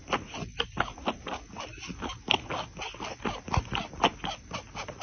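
A cat sucking milk from a baby bottle's nipple: rhythmic wet sucking smacks, about four a second.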